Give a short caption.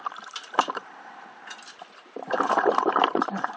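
Water sloshing and gurgling around a diver's hands and gear in shallow water, with scrapes and small knocks, coming in irregular bursts.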